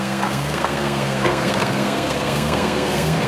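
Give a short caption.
1936 Hillman Minx car engine running as the car is driven off across gravel.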